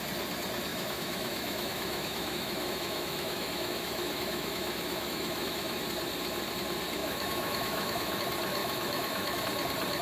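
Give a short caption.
Bertoli HA33037 high-pressure homogenizer running, its reciprocating piston pump and valves making a rapid, steady mechanical clatter.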